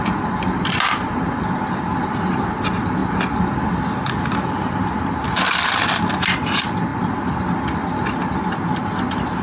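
Plastic Connect 4 checkers clicking and clattering as they are handled and dropped into the plastic grid: a sharp click about half a second in, a brief rattle of several clicks around five and a half seconds in, and scattered light clicks.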